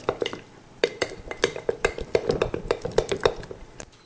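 A metal spoon stirring a thick flour-and-water batter in a glass jar, mixing a new sourdough starter. The spoon clinks rapidly against the glass, about four to five times a second, and the jar gives a short ring with each strike.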